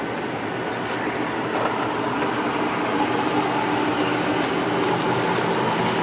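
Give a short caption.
A Chrysler 300C driving slowly over a paved stone road.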